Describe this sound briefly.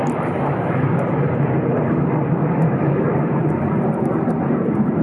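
Three Eurofighter Typhoon jets, each with twin EJ200 turbofans, flying overhead.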